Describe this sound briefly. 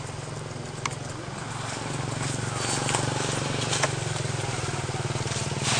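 A steady low mechanical hum.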